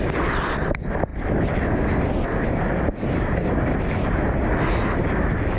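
Ocean water rushing and splashing right at the microphone of a camera riding at water level as a surfer paddles through swell and whitewater. It is a steady rush broken by a few brief dropouts.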